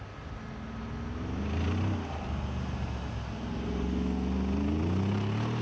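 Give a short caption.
Mercedes-AMG G63 6x6's twin-turbo V8 driving through soft beach sand, first a low rumble with wind on the microphone.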